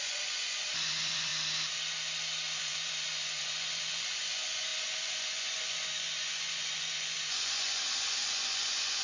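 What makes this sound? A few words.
angle grinder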